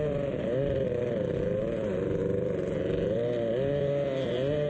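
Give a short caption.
Racing powerboat engine running hard, its pitch wavering up and down continuously.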